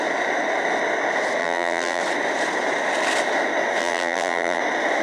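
Pressurized liquid-fuel camp stove burning under a pot, a steady, even hiss with no break.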